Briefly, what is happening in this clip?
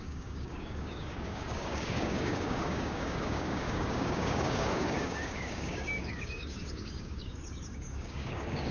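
Nature ambience.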